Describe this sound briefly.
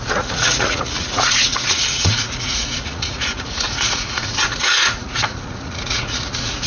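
Knife blade cutting and tearing through a sheet of paper in repeated strokes, each a burst of scraping, crackling paper noise, with short pauses between.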